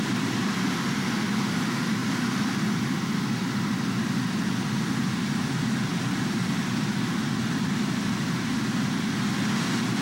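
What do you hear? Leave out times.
River rapids rushing: a steady, loud noise of whitewater churning over rock, unchanging throughout.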